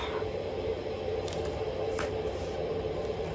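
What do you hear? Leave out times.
Tarot cards being handled.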